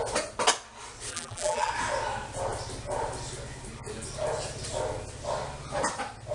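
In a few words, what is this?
dog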